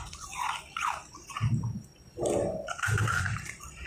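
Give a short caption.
Bites into a block of carbonated ice and chewing of the crushed pieces.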